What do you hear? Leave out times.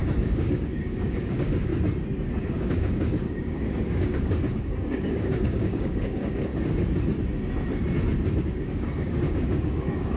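A train of oil tank cars rolling past close by: a steady, loud rumble of steel wheels on the rails that runs on without a break.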